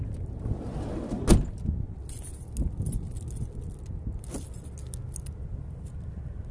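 A bunch of keys jangling in hand, in short jingly flurries, with one sharp knock about a second in.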